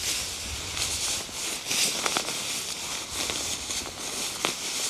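Rustling and handling noises with a few sharp clicks, from a camping stove being set up for breakfast. The rustle swells and fades unevenly, with clicks a little past two seconds in and again near the end.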